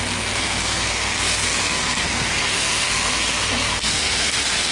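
Marinated mutton leg frying in oil on a flat iron dosa griddle, a steady sizzling hiss.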